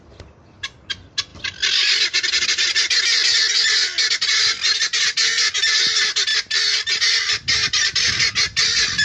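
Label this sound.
guineafowl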